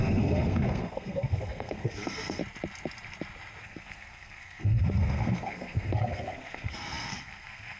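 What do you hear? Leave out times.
Scuba diver breathing underwater through a regulator.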